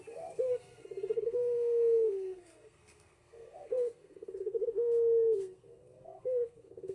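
Puter pelung dove cooing in repeated phrases: each a short rising note, a fast rolling stutter, then a long held coo that drops in pitch at its end, sung about three times.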